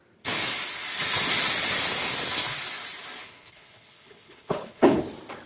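High-pressure air released from a PCP air rifle's hand pump and fill hose once filling is done: a loud hiss that fades over about four seconds, followed by two short knocks.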